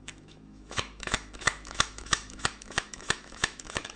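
Tarot cards being shuffled by hand: a quick run of sharp card snaps, several a second, from about a second in until near the end.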